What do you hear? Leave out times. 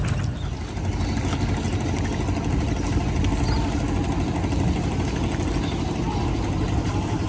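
A boat's engine running steadily on the river, with water noise around the hull.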